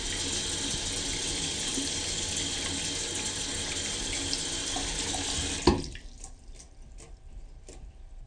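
Bathroom sink tap running steadily onto hands being rinsed in the basin, then shut off with a sharp knock about six seconds in, followed by a few faint clicks.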